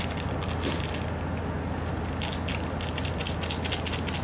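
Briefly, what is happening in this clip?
Paper-foil lids being peeled back from Yukgaejang cup-noodle bowls: a dense, continuous run of crinkling crackles over a steady low hum.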